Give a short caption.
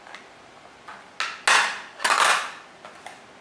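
Handling noises from a small plastic FPV video monitor being lifted out of its box and turned over in the hands.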